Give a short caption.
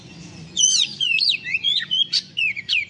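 Oriental magpie-robin singing: rapid bouts of sweeping whistles and harsh, scratchy chattering notes.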